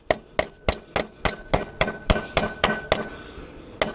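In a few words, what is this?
hammer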